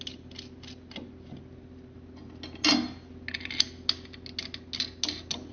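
Light metal clicks and taps from thumb screws being fitted and turned by hand into a RHINO grinder's stainless steel housing, with one louder metal clank about two and a half seconds in.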